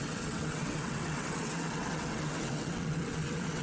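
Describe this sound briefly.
Airbus H125 helicopter's turbine engine and rotor running on the ground, a steady high whine with a low hum under it, both slowly rising in pitch as the rotor spins up.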